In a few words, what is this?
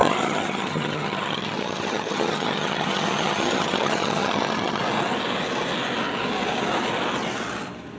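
gas torch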